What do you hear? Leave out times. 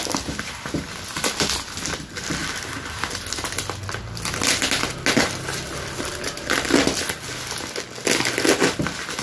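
Black plastic parcel wrapping crinkling and crackling irregularly as hands handle it and slit it open with a utility knife.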